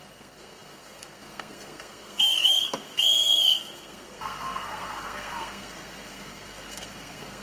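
A whistle blown in two loud, shrill blasts about two and a half seconds in, the second one longer.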